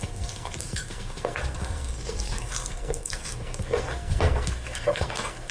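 Shellfish shell being picked apart by hand: scattered small cracks and clicks with wet, squishy handling of the meat, a little louder about four seconds in.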